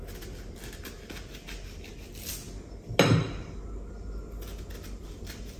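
Kitchen knife peeling and slicing fruit over a plate, giving light scraping cuts, with one loud knock against the plate a little over two and a half seconds in.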